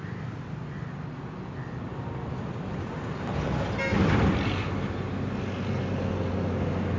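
Road traffic: a diesel truck passes close by, loudest about four seconds in, leaving a steady low engine drone, with a short horn toot just before it passes. Motorcycle engines and a second rise of engine noise come near the end.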